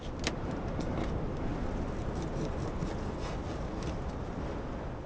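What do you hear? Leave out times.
Knife cutting fish on a plastic crate.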